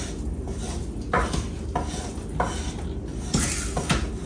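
A spoon stirring and scraping across the bottom of an enamelled cast-iron Dutch oven as a roux cooks. There are a few short scrapes about a second apart, the longest a little after three and a half seconds in, over a low steady hum.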